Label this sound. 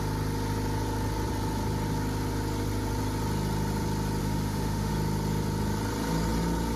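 aircraft engine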